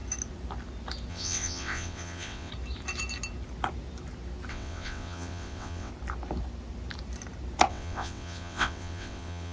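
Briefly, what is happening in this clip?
A cat eating dry kibble from a bowl: faint, irregular crunching and chewing, with a few sharper clicks.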